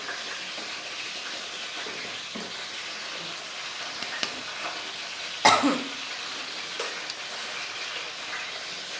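Steady background hiss, with one short cough-like voice sound about five and a half seconds in.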